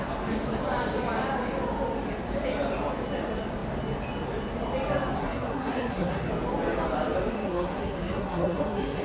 cafeteria starbucks anhembi morumbi mooca